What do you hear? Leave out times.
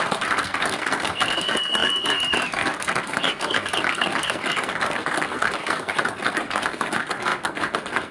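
Audience applauding.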